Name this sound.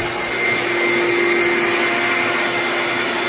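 air blower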